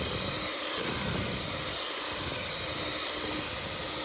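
Electric mixer running steadily with a continuous whir and low motor hum, its beater churning thick chocolate cake batter.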